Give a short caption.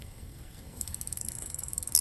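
Water sloshing and splashing at the edge of a lake.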